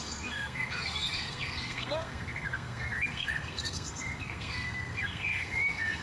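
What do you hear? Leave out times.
A chorus of several songbirds chirping and singing in quick, overlapping phrases.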